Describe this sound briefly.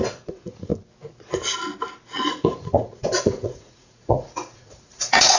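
Irregular knocks, thumps and rustling from scuffling play around an over-the-door mini basketball hoop, with the handheld camera being jostled.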